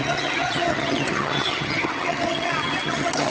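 Several voices chattering, and one sharp crack of a cricket bat striking the ball about three seconds in.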